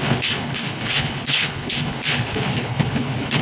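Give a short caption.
Plastic beads of a toy bracelet clicking and rattling as it is handled.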